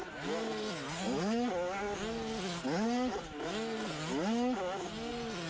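65cc two-stroke motocross bike engine at racing speed, heard close up from the bike itself, its revs climbing, holding and dropping about once a second.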